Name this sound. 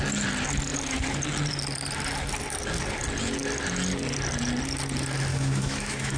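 motor hum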